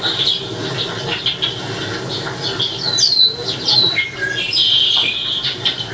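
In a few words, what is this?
songbirds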